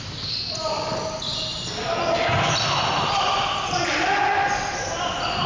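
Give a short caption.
Basketball bouncing on a hardwood gym floor amid players' shouted voices, echoing in a large sports hall.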